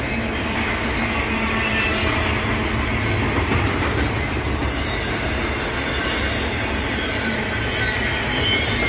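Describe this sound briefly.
Double-stack intermodal freight train cars rolling steadily past: a continuous rumble of steel wheels on rail, with a faint, wavering high squeal of wheels against the rail running through it.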